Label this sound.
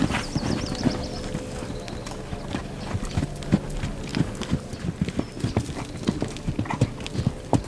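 horse hooves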